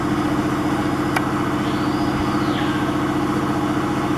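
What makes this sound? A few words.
engine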